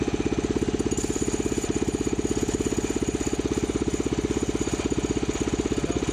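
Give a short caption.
Tillotson 212cc single-cylinder four-stroke engine, with a header pipe, running at a steady speed with a rapid, even exhaust beat while its new Tillotson TCT carburetor is being tuned.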